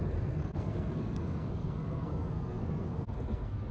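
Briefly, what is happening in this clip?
Road noise inside a car cabin at freeway speed: a steady low rumble of tyres and engine.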